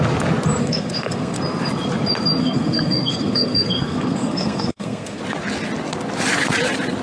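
Dog walk on paving: light footsteps and scattered clicks, with a run of short high chirps in the first half and a brief rustle near the end as the dog pushes into the grass verge.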